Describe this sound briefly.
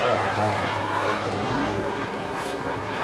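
Aircraft engine droning steadily overhead as a low, even hum, with faint voices in the background.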